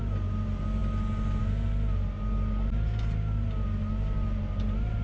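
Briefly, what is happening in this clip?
Volvo EWR150E wheeled excavator's diesel engine running under load, with a steady whine that wavers slightly in pitch as it works.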